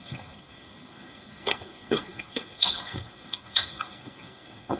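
Eating sounds close to the microphone: about six quiet, irregularly spaced clicks and smacks from a person chewing and handling food.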